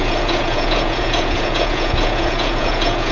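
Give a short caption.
Metal lathe running with its chuck spinning.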